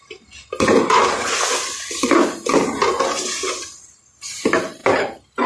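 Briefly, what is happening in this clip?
Long-handled metal spoon stirring freshly added yogurt into mutton masala in a metal pot, scraping and knocking against the pot.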